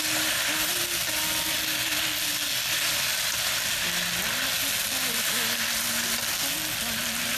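Bamboo shoots, pork and red curry paste sizzling steadily in a hot pan while fresh Thai basil leaves are stirred in with a wooden spatula.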